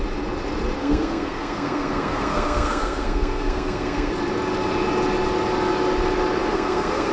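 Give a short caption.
Diesel engines of road rollers running as a pneumatic-tyre roller and a steel-drum roller work over fresh asphalt, with a low rumble.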